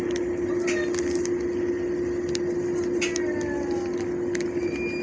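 Steady mechanical hum at one unchanging low pitch over a low rumble, with a few faint short clicks and brief high chirps.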